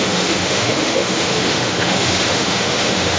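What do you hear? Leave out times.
Flat rice noodles sizzling in a wok over high heat, stirred and tossed with a metal spatula that scrapes and clacks against the pan.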